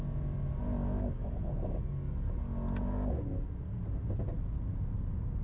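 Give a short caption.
Mercedes-AMG SL55's 4.0-litre twin-turbo V8 under acceleration, a deep exhaust rumble whose pitch rises and drops back several times.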